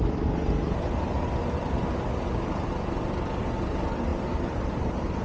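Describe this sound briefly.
Narrowboat engine idling steadily while the boat sits at the bank.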